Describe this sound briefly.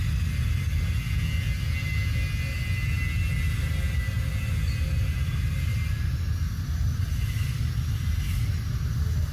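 Outdoor ambience: a steady low rumble.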